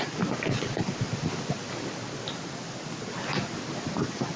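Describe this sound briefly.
A tabby kitten grappling with a cloth sleeve, clawing and biting at it.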